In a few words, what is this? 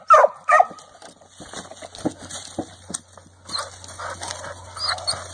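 dog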